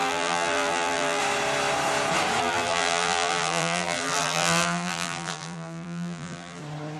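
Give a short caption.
A World Rally Car's turbocharged four-cylinder engine at full throttle, rising and falling in pitch through gear changes.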